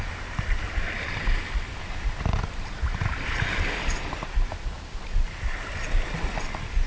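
Shallow sea water sloshing and washing, swelling about every two and a half seconds, with a low rumble of wind on the microphone and a few light clicks.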